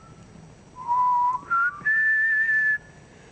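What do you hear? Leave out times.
A person whistling a slow tune: clear held notes, several of them reached with a quick upward slide, in short phrases with brief pauses between them.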